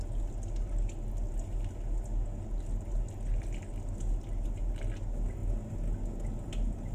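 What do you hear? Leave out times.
Kitchen faucet running steadily, its stream splashing over boiled shark's fin and into a water-filled basin as gloved hands rinse it, with scattered small ticks and splashes.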